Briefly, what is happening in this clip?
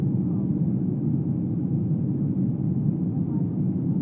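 Steady low rumble of engine and airflow noise inside a Boeing 737 jet's passenger cabin during descent, with faint voices in the background.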